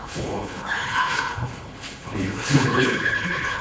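A domestic cat meowing twice: a short call about a second in, then a longer, drawn-out meow near the end.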